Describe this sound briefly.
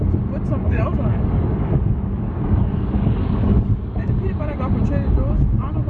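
Steady road and engine noise inside a moving car's cabin, with quiet talking at times.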